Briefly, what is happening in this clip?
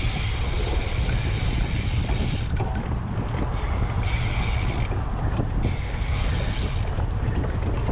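A cyclocross bike being raced over rough ground, with wind buffeting the microphone and a steady low rumble and rattle from the bike.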